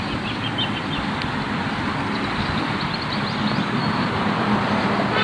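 Outdoor ambience of a steady background hiss with small birds chirping faintly now and then, and one sharp click near the end.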